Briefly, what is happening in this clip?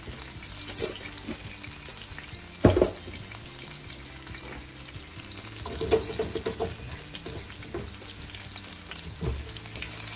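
Cumin seeds, nigella seeds and slit green chilies sizzling in hot oil in a nonstick pan as a silicone spatula stirs them.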